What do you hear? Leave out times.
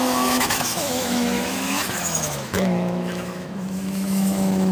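A stream of Nissan Skylines driving past at speed on a race-track straight, one after another. Each engine swells as the car nears and drops in pitch as it goes by.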